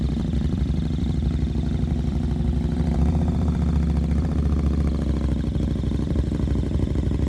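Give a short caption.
KTM 1290 Super Duke R's V-twin engine, breathing through an Austin Racing exhaust can and link pipe, idling very loudly and blipped hard several times.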